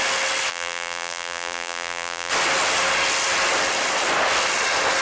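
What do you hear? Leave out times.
Loud, steady rush of sea surf breaking on a shingle beach, mixed with wind noise on the microphone.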